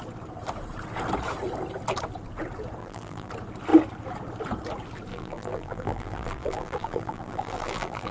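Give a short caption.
Steady water and wind noise around a small wooden outrigger boat at sea, with wind on the microphone and a few scattered knocks.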